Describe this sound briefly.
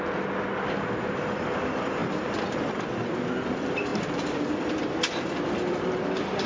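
Old narrow-gauge electric mining locomotive running on the yard tracks.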